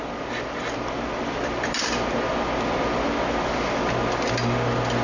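Homemade microwave-oven-transformer spot welder: a sharp click about two seconds in and a couple of lighter clicks near the end, then the transformer hums steadily from about four and a half seconds in as welding current heats the copper electrode tip against the sheet metal.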